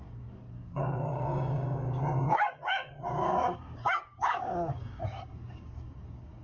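A Brussels griffon growls low and steadily, then about two and a half seconds in breaks into a quick run of four or five barks.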